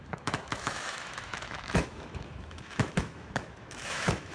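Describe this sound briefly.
Fireworks display.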